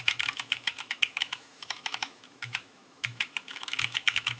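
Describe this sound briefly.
Continuous touch-typing on a 40% Minivan Low Writer mechanical keyboard with Kailh Box Brown tactile switches in a 3 mm bamboo plate: rapid, overlapping keystroke clacks.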